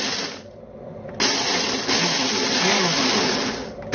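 Ninja blender grinding whole coffee beans in its single-serve cup, pulsed on and off: the motor stops about half a second in, runs again for a couple of seconds from about a second and a half, then starts again near the end. The beans are ground coarse for French press coffee.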